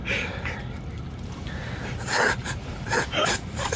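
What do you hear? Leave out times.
A man gasping and breathing out sharply in short bursts after tasting a drink that he and his friends find disgusting.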